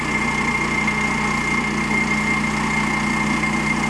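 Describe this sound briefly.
The gasoline engine on a Woodland Mills HM122 portable band sawmill starts up and runs with a rapid, uneven beat.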